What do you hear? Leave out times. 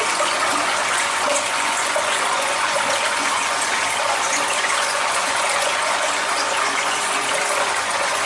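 Steady running and trickling water of a hot-spring bath, the spring water flowing into the open-air tub.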